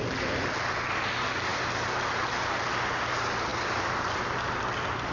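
Congregation applauding: steady clapping of many hands that starts all at once and dies away near the end.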